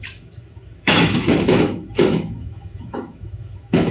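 Loud knocks and clatters of kitchen containers being handled and set down on a worktop: three in quick succession starting about a second in, then another near the end.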